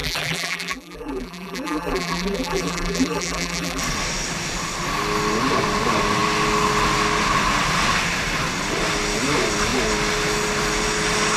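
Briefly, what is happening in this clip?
Racing jet ski's engine heard on board, its pitch rising and falling as the throttle is worked through turns and holding steady on the straights, over the hiss of spray and wind.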